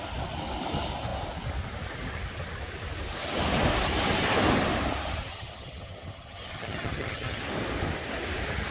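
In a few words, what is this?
sea waves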